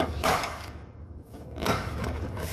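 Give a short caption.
Plastic door sill trim panel of a Lexus CT 200h being pressed into place by hand, with five or so sharp clicks and knocks as it seats.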